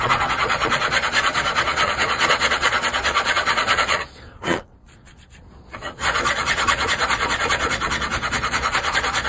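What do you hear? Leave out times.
A hand file rasping steadily across cast iron as the rough base of an old vice is filed down.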